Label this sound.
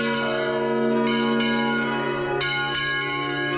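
church bell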